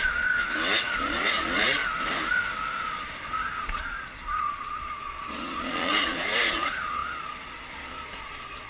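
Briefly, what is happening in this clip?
Dirt bike engine revving up and down under changing throttle on a trail ride.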